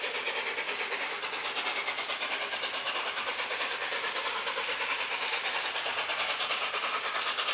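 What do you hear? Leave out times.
A freight train of goods vans rolling past close by, its wheels clattering steadily over the rail joints.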